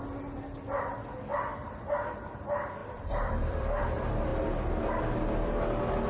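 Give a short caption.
An animal barking.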